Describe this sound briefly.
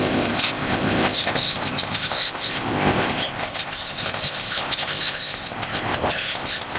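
Caterpillar 320D2 hydraulic excavator working on loose crushed rock: the diesel engine runs steadily under a dense clatter of steel track links and grinding stone.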